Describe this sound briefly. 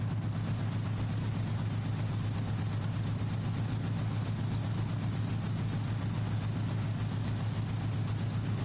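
De Havilland Mosquito's twin Rolls-Royce Merlin V12 engines idling with propellers turning.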